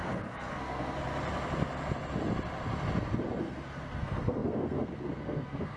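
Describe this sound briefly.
Caterpillar 3406C inline-six turbo diesel in a Freightliner semi truck running, its engine speed rising and falling in steps again and again, with occasional knocks.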